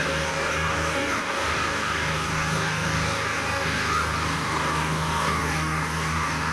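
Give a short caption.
Fiat 480 tractor's three-cylinder diesel engine running steadily while hitched to a trolley heavily loaded with sugarcane.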